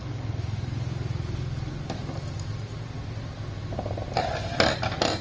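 Plastic drinking-straw flowers being handled on a wooden table: a short clatter of light clicks and rattles in the last couple of seconds, over a low steady hum.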